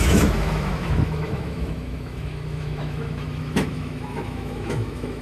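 Small pickup truck's engine starting with a sudden burst, then settling into a steady idle. A single sharp click sounds about three and a half seconds in.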